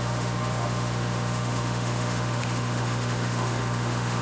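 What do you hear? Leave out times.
Aquarium wet/dry filter running: a steady trickle of water over a constant low pump hum.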